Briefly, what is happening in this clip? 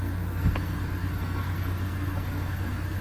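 Steady low hum of room or electrical background noise.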